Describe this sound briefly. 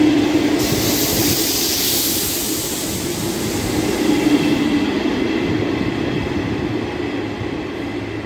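ScotRail Class 158 diesel multiple unit running in along the platform.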